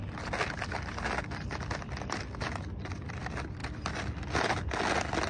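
Paper seed packet crinkling and rustling as bean seeds are shaken out of it, with one sharp click a little over one and a half seconds in and louder rustles near the end.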